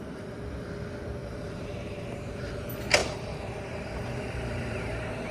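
Steady low hum of car engines and traffic, with one sharp click a little over two and a half seconds in.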